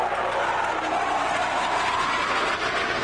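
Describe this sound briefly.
Jet noise from a pair of F-15 Eagle fighters flying overhead, a steady rushing roar.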